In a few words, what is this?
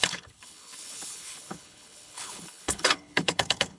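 hammer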